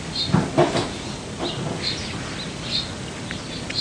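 A songbird outside gives short, high chirps every second or so. Early on, about half a second to a second in, there is a louder pair of low knocks.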